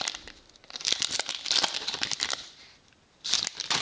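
Foil wrapper of a baseball card pack crinkling and tearing as it is pulled open by hand, in three bursts of crackle.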